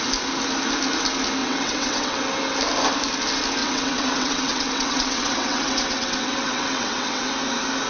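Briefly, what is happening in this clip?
Xiaomi Mi Robot Vacuum Mop Pro robot vacuum running, its suction fan and brushes making a steady whirring noise with a constant hum as it sweeps up cereal flakes.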